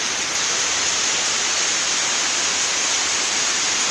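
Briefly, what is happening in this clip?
Heavy rain pouring down in a dense, even hiss that holds steady.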